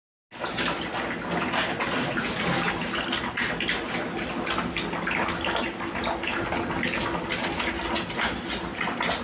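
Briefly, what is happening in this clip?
A litter of puppies eating from a shared bowl: a dense run of wet lapping and smacking clicks over a faint steady hum.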